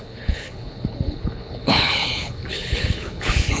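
A man's breathing close to the microphone while straining to pull on the trailer's winch post: a short breath early on, then a long exhale lasting about two seconds, with a few faint knocks.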